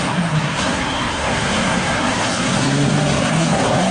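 A motor vehicle's engine running steadily behind a hiss of background noise, its low hum building and growing louder toward the end.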